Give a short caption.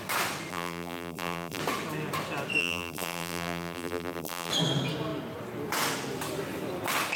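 Badminton rackets striking a shuttlecock in a doubles rally.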